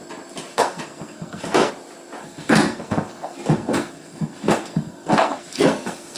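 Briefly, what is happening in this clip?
A new heater-and-pump unit for a Bosch dishwasher, made of plastic, being pushed and twisted into the sump housing. There is a series of irregular sharp knocks and clicks of plastic on plastic.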